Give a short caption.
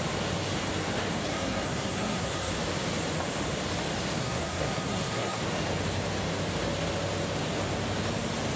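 Cat 320DL excavator's six-cylinder diesel running steadily under digging load, over a constant roar of background noise.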